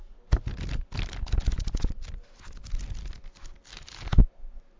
Sound effects > Other
Flipping through a book
Flipping through pages of a book fast.